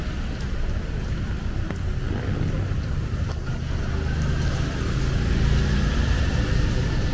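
Traffic on a rain-wet city road: cars and motorbikes passing over a steady hiss of rain and wet tyres, with a low engine rumble that swells in the second half.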